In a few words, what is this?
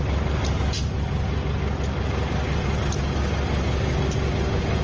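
locomotive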